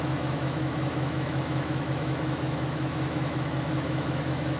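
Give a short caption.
Horizontal band saw running with a steady low hum and a fast even pulsing.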